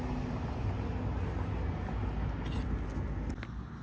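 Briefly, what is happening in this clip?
Kebab-kitchen work: irregular sharp clicks and clinks of utensils being handled, over a low steady rumble.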